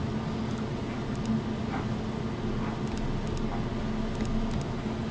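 Steady low mechanical hum of background room noise with a constant tone in it, broken by a few faint clicks.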